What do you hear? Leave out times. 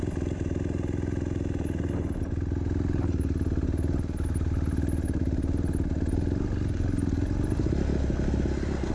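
Small single-cylinder dirt bike engine running steadily under way, its pitch shifting a little with the throttle.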